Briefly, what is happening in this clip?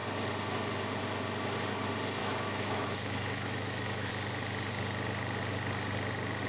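Walther Trowal vibratory finishing machine running.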